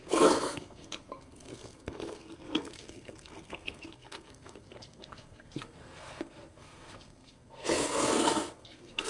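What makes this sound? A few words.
noodle slurping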